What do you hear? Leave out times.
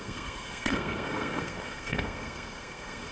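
Aerial firework shells bursting in the sky. Four sharp bangs, the first and third loudest, each trailing off in a short echo.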